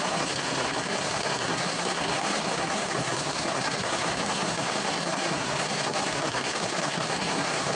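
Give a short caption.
Treadle-driven Singer 66 sewing machine stitching steadily at speed during free-motion quilting, a fast, even clatter of needle and mechanism without a pause.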